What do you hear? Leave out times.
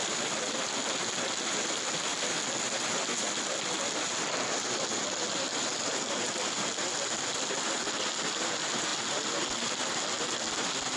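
Steady rain falling, an even unbroken hiss with no pauses or single drops standing out.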